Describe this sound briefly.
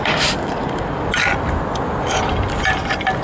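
A utensil scraping and knocking in a cooking pot as chunks of meat are stirred, in scattered short strokes over a steady low rumble.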